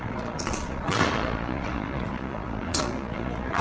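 Honour guards' hard-soled boots stamping on stone paving in a slow ceremonial march: two loud, sharp stamps, one about a second in and one near the end, with fainter clicks between.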